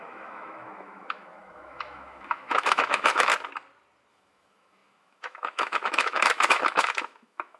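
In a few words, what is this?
crackling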